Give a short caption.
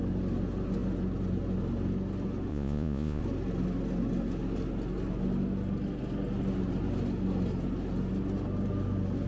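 Cub Cadet zero-turn riding mower running steadily while mowing pasture, its engine a constant even drone, with a couple of faint ticks along the way.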